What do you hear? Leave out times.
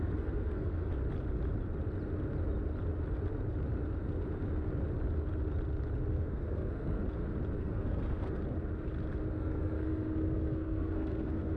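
Car driving slowly along a street.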